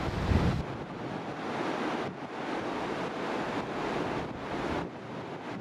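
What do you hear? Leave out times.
Steady rushing of a large waterfall (Victoria Falls) pouring into its gorge.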